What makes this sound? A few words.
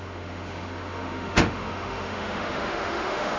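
car engine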